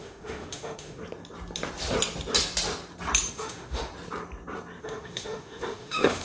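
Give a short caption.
A young dog playing with a rope tug toy on a laminate floor.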